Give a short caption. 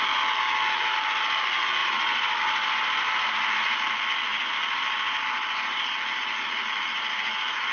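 Model train locomotive's electric motor and gearing whining as it runs along the track.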